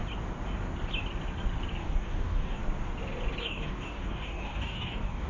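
Small birds chirping in the background: short, high-pitched calls repeated every second or so, over a steady low outdoor rumble.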